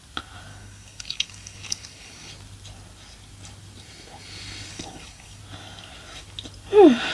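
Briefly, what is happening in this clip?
Close-up chewing and biting into a chicken drumstick, with wet mouth sounds and a few sharp clicks.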